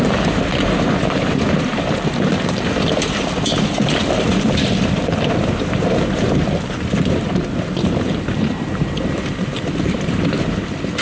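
A Jeep crawling slowly over a loose-rock trail: a steady low engine and tyre noise, with scattered clicks and knocks of stones and gravel and some wind on the microphone.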